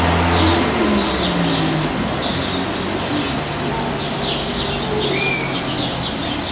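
Many small birds chirping continuously, a dense chorus of short repeated chirps. A low hum sits underneath and fades about half a second in.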